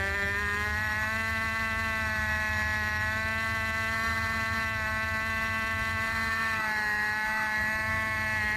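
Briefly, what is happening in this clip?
A Cox .049 Sure Start glow engine on a control-line model plane running flat out at a high, steady buzzing pitch.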